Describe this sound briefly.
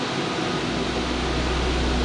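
Waterfall rushing steadily into a plunge pool, a constant roar of falling water.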